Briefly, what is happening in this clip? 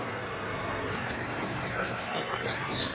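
Two caged bananaquits (sibite) singing in a duel.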